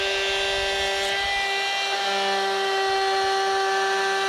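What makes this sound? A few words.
router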